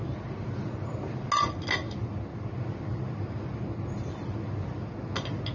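Dishware clinking: two sharp, ringing clinks about one and a half seconds in, then a few fainter taps near the end.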